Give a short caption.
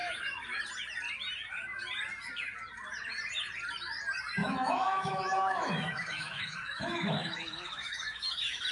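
Several white-rumped shamas (murai batu) singing at once from hanging contest cages: a dense, unbroken mix of whistles, trills and chirps. Short bursts of crowd voices break in a few times.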